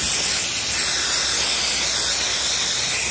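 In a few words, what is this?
spray can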